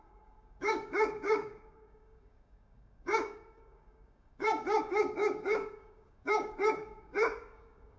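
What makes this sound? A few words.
dog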